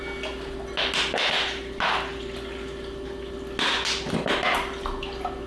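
A nearly empty plastic squeeze bottle of lemon juice squeezed in several short spurts, sputtering juice and air with sharp clicks of the plastic.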